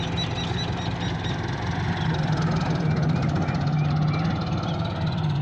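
Tractor engine running steadily. It builds up in level around the middle, then eases off near the end.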